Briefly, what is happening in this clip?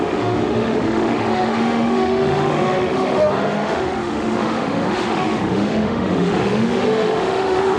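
Several IMCA Sportmod dirt-track race cars' V8 engines running around the oval.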